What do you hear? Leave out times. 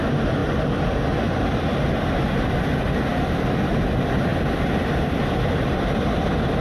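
Waterfall crashing down close by, a loud steady rush of falling water with a deep, heavy low end and no change throughout.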